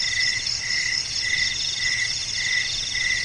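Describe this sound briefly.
Chorus of night insects, several calling at once at different pitches, each a steady pulsing trill.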